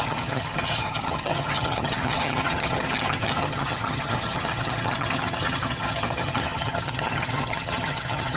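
Pot of Samyang instant noodles boiling in a steel pot: steady bubbling of the broth with small scattered pops, over a low steady hum.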